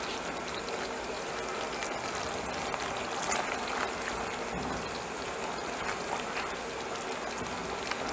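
Thick barbecue sauce simmering in a nonstick pan over a low gas flame, bubbling steadily with a few small scattered pops; the sauce has cooked down to thick and done.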